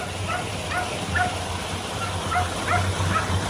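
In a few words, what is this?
dog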